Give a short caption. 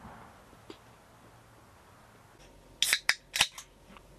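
An aluminium drink can being opened.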